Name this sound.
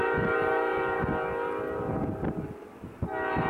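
train horn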